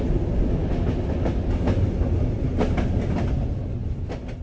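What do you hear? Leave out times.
Train running on rails.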